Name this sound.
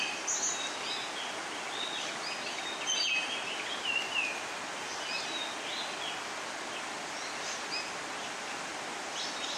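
birds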